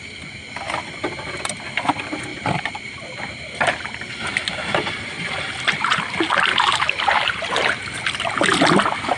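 A gill net hauled by hand over the side of a small boat, water dripping and splashing off the mesh. Scattered light clicks and knocks come as the net and the caught sardines slide over the gunwale, busier in the last few seconds.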